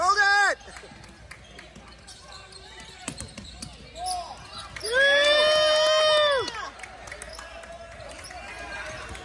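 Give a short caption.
Basketball game on a hardwood gym floor: the ball bouncing, footfalls and a din of voices.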